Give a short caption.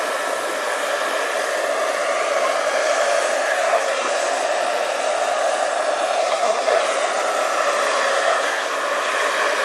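Large electric model helicopter, a Hughes 500 scale replica with a 2.65 m rotor, in flight: a steady whir of rotor blades and electric motor with a faint whine.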